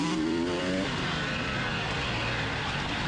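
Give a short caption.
Dirt bike engine revving hard while ridden, heard up close from the bike itself. Its pitch climbs and drops over and over as the throttle is worked, with a haze of wind and track noise beneath.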